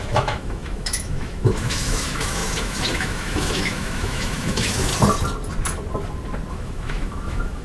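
Water running from a kitchen tap for about three seconds, with a few light knocks and clinks before and after.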